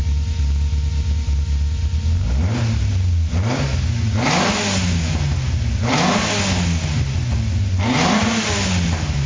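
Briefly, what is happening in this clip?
Toyota 4A-GE four-cylinder engine on Weber 45 carburettors, running on a first custom MegaJolt ignition curve.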